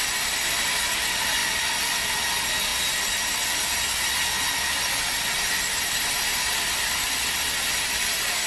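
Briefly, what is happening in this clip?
Band sawmill running.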